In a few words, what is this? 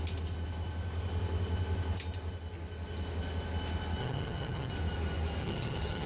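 diesel locomotive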